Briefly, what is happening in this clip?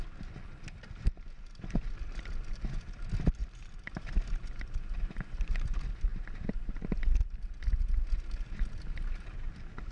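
Mountain bike riding fast down a dirt singletrack: tyres rolling over dirt with a continuous low rumble, broken by frequent irregular knocks and rattles as the bike hits bumps.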